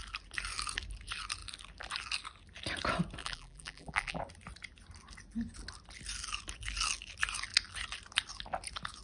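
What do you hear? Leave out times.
Shih Tzu biting and chewing a thin slice of watermelon held in a hand: many small, crisp, wet crunches in quick succession, with short pauses between bites.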